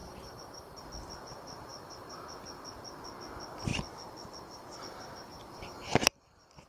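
A cricket chirping steadily, about five high-pitched chirps a second. A brief knock comes about three and a half seconds in, and a sharp click near the end, after which the sound drops out for a moment.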